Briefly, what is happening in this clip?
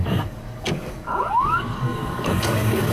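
Videocassette recorder mechanism sounds: scattered clicks and clunks over a low hum.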